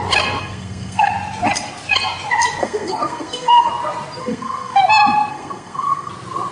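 A string of short squeaks and chirps, like small-animal calls, with sharp clicks scattered among them.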